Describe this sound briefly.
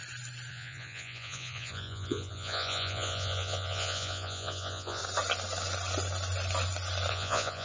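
Slices of smoked beef tongue sizzling in a small cast-iron skillet over a camping stove, a steady frying hiss with a low hum underneath and a few light clicks.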